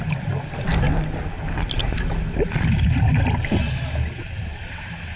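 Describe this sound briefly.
Water heard from a camera held underwater.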